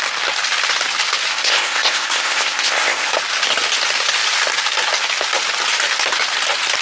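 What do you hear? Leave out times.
Heavy rain falling on the tent: a steady hiss made of countless small drop ticks.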